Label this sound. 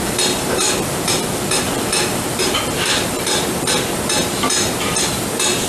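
ticking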